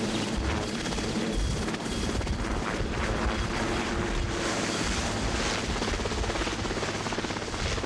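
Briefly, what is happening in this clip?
Marine One, a Sikorsky VH-3D Sea King twin-turbine helicopter, lifting off and climbing away.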